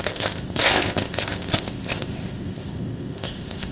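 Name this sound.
card pack wrapper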